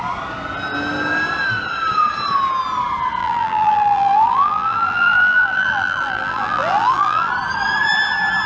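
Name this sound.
police siren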